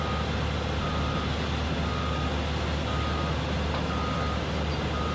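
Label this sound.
backup alarm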